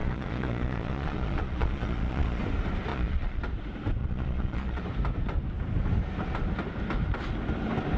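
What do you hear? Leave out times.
BR Standard Class 4MT steam locomotive 76017 and its coaches passing close by, a loud rumble with wheels clicking rapidly over the rail joints as the coaches roll past.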